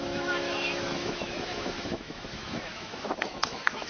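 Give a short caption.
Acoustic guitar chords ringing out and dying away.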